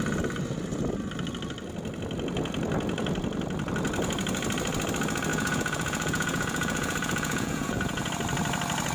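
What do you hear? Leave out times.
Single-cylinder diesel engine of a two-wheel walking tractor chugging steadily under load as it pulls a loaded rice trailer through deep mud.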